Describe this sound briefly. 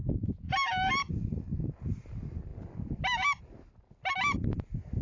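Geese honking.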